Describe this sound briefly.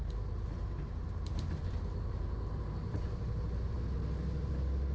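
Scania N230UD double-decker bus under way, heard from inside on the upper deck: a steady low diesel engine rumble with road noise, the engine pitch rising and falling a little as it pulls away and changes speed, and a few short rattles from the bodywork.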